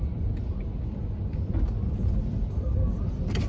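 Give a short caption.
Steady low rumble of vehicle and road noise on a wet street.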